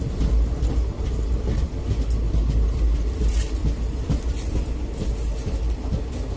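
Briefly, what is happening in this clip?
Passenger train running along the track, heard at an open coach window: a steady low rumble and running noise with scattered clicks.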